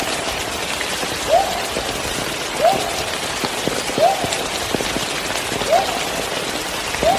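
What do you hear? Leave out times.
Steady rain falling.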